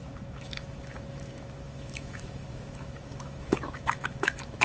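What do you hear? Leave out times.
Miniature schnauzer licking and smacking plain yogurt off a spoon.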